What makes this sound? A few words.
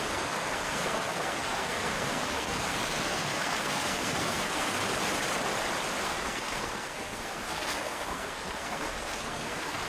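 rushing noise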